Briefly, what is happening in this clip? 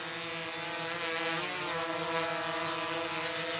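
Gaui 330X electric quadcopter in flight, its motors and propellers giving a steady, many-toned whine.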